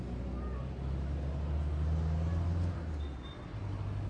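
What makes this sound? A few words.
vehicle engine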